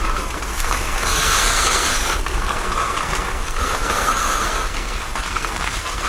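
Wind buffeting the microphone: a steady low rumble with a hiss over it that swells twice.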